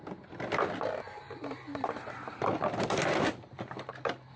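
Hard plastic toy van being handled: irregular clicks, knocks and clatter of plastic on plastic, the loudest flurry about three seconds in.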